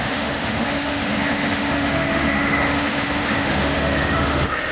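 Bobcat E45 mini excavator's diesel engine running with its hydraulic brush cutter head spinning and mowing brush and grass: a steady mechanical hum with a held whine. About four and a half seconds in, the sound changes abruptly and drops slightly in level.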